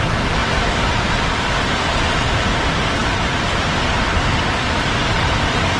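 Steady rain falling on wet paving tiles: an even hiss with no separate drops standing out.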